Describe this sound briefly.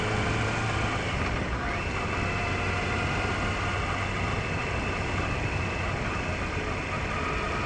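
Motor vehicle engine running under way, its pitch rising slowly as it accelerates.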